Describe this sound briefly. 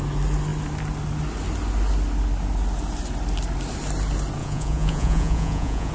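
Low, uneven rumble of car traffic on the street, swelling and fading, with a few faint clicks.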